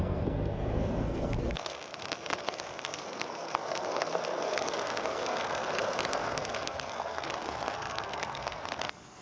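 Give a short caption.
Tyres of a 2022 Ford Bronco Everglades crunching and crackling over loose gravel and stones as it drives slowly on a trail.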